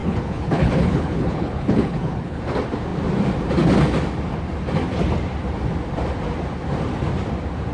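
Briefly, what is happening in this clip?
205 series electric train heard from inside the car, running at speed in a tunnel with a steady rumble and a faint hum.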